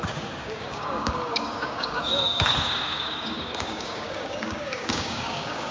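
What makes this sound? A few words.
volleyball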